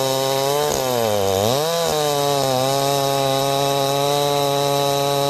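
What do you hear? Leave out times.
Husqvarna 390 XP two-stroke chainsaw cutting through a large log under load, its engine speed dipping and recovering several times as it bogs in the cut.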